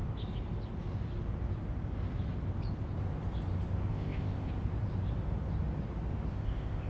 中琉紀念公園, Hualien City - in the Park
in the Park, Traffic Sound, Birds, Sound from the railway station
Zoom H2n MS+XY
Hualien City, Hualien County, Taiwan, August 2014